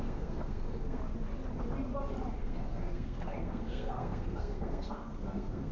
Eguisheim, Rue du Allmend, Frankreich - Conversation at lunch
Conversation of people having lunch (with open windows)